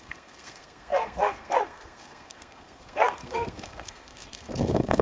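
A dog barking in play: three quick barks about half a second in, two more about two seconds later, then a louder jumble of noise near the end.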